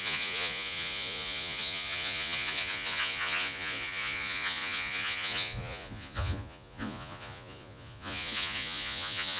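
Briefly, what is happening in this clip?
Aerosol spray-paint can hissing in long, steady sprays.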